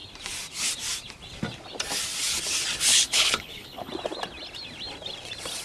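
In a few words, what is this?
handling noise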